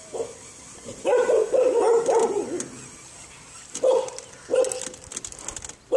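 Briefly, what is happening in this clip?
A dog barking over and over.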